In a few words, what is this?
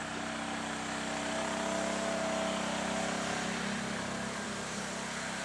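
engine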